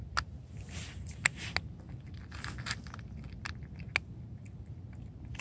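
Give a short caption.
A cat chewing dry kibble: irregular sharp crunches and clicks as the pellets break between its teeth.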